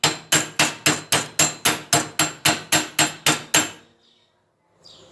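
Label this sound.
chipping hammer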